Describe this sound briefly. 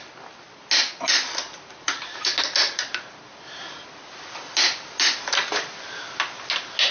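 Long torque wrench on the ARP head stud nuts of an RB25DET cylinder head, its ratchet clicking in short runs with pauses between, as the studs are gone over again at the 90 stage of the torque sequence.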